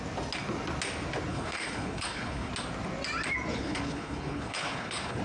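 Air hockey game on a Dynamo Fire Storm table: the plastic puck clacks sharply against the mallets and the table's rails at irregular intervals, about one to two clacks a second.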